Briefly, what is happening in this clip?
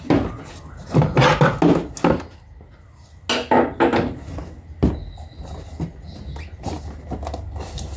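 Hard plastic air-intake parts being handled: irregular clicks, knocks and scraping as the mass airflow sensor housing is worked loose from the air cleaner box.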